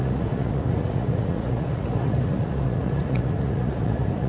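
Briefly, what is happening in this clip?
Steady cabin noise of a car driving at motorway speed, heard from inside the car as a loud, even low drone.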